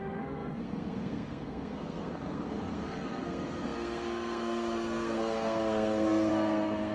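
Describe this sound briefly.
Single-cylinder two-stroke 30cc gas engine and propeller of an MX2 RC aerobatic plane in flight, its pitch rising and falling with the throttle.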